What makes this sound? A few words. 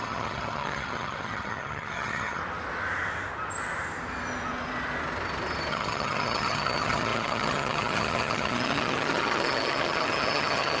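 truck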